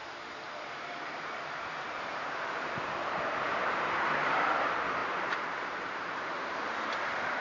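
A road vehicle passing by: a hiss of traffic noise that swells to a peak about halfway through and then fades away.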